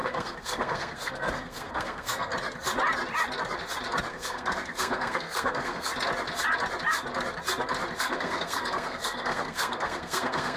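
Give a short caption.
1925 Hein 18 hp single-cylinder marine hot-bulb engine running, with an even, steady beat of sharp knocks and the clatter of its chain drive.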